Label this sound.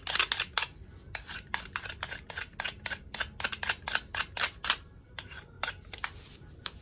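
twigs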